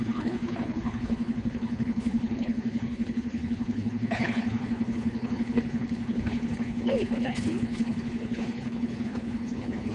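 An engine idling: a steady low hum that pulses quickly and evenly, cutting off suddenly at the end.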